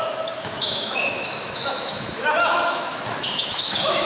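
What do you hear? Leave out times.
Indoor basketball game: a basketball bouncing on the court among players' shouts and calls, echoing in a large gym, with scattered short high squeaks.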